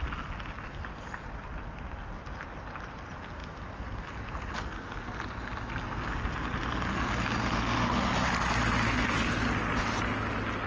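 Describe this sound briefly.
Outdoor road traffic.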